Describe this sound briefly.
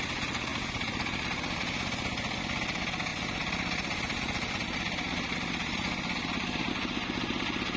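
Homemade circular sawmill running, its large engine-driven blade steadily sawing through mahogany planks, with the motor's drone under the cutting noise.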